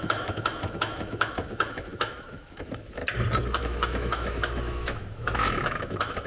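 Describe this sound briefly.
Trane outdoor AC condensing unit running during a refrigerant pump-down.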